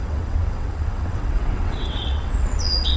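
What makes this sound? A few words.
songbird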